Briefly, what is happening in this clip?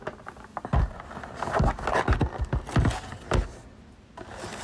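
Paintbrush rasping across paper in short strokes.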